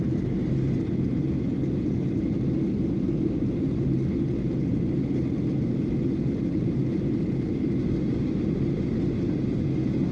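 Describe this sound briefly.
Steady cabin noise of a jet airliner in flight, heard from a window seat: a constant low rush of engines and airflow, with a faint steady whine above it, while the plane descends on approach.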